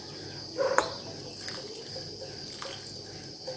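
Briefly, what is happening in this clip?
Wooden spatula knocking and scraping in a steel pan of dry rava mix.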